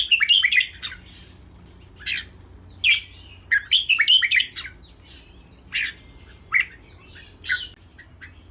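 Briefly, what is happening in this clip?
Red-whiskered bulbuls singing.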